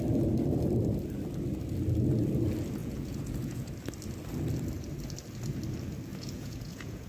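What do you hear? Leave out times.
Long roll of thunder.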